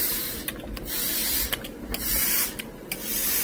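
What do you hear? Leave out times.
Plastic trigger spray bottle misting water.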